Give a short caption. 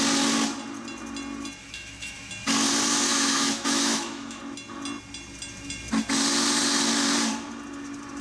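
Norfolk & Western 611's steam whistle sounding four blasts, long, short, short, long: the grade-crossing signal.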